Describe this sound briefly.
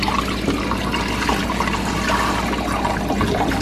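Water running from a kitchen sink sprayer and splashing over a wet dog's coat into the sink.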